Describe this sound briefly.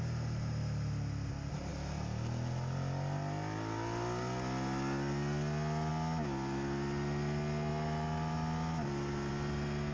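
Motorcycle engine ridden hard.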